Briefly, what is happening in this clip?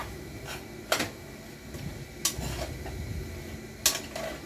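A metal spoon knocking and scraping against a metal cooking pot while stirring callaloo and chicken.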